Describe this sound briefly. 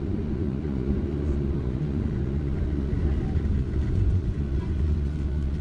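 Jet airliner rolling fast along the runway, heard from inside the cabin: a loud, steady low rumble of engines and wheels.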